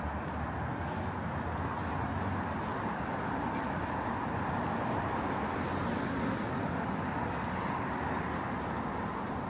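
City street traffic: a steady wash of passing vehicles that swells a little midway.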